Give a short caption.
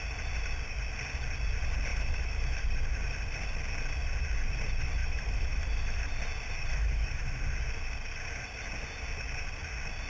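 Pickup truck driving on a dirt road, heard from a camera mounted outside on the side mirror: a steady deep rumble of wind buffeting the microphone over the sound of the moving truck.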